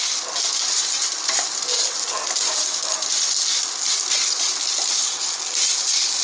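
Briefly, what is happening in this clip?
Mashed boiled potato and chopped onion sizzling in hot oil in a non-stick kadhai, stirred with a wooden spatula whose scrapes and taps against the pan come through here and there.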